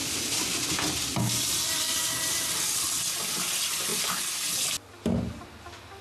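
Kitchen tap running hard onto raw pork rib pieces in a stainless steel colander bowl as they are rinsed by hand, a steady rush of water that stops about four and a half seconds in. A couple of dull thumps follow near the end.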